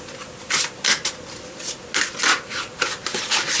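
A tarot deck being shuffled by hand: a string of short card rustles and sharp snaps at uneven intervals, the loudest about a second and about two and a half seconds in.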